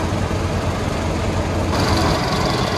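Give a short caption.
GE diesel switcher locomotive idling with a steady low drone.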